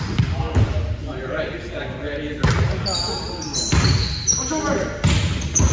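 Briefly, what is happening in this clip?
Indoor volleyball play in a large, echoing gymnasium: the ball being struck and hitting the floor now and then, with several sharp hits, amid players calling out and chatting.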